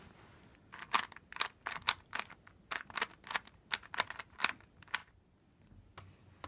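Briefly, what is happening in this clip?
3x3 speed cubes being turned quickly by hand: irregular runs of plastic clicks and clacks as the layers turn, with short pauses between runs.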